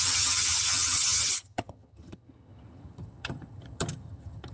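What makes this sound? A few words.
cordless ratchet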